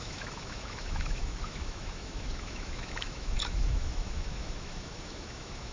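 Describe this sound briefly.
Surf of low waves washing on a beach, a steady wash of noise under a low rumble that swells and eases, with scattered short, faint high ticks.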